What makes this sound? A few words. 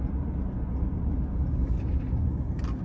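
car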